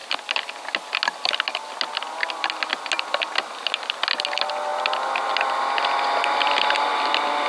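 Distant BMW 325i (E36) rally car's straight-six engine approaching at speed, faint at first and growing louder from about halfway. A scatter of sharp irregular ticks runs through it.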